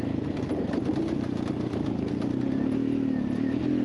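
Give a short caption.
Quad bike (ATV) engine running steadily while riding, its pitch rising and falling with the throttle, with some rattling clatter over it.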